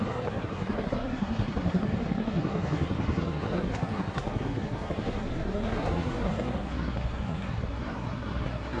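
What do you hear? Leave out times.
Rotor and engine noise from low-flying military rotorcraft, a CH-47 Chinook and V-22 Osprey tiltrotors.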